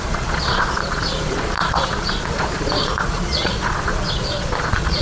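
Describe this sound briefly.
Birdsong: small birds chirping in short repeated pairs over low cooing calls from pigeons, with a steady low rumble beneath.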